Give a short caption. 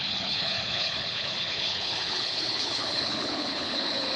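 Boeing 777-300ER's twin GE90 turbofan engines passing low overhead on landing approach.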